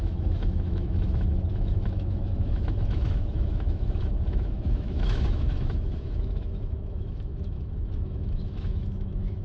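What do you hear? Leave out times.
Bus engine running and road rumble as the bus drives along.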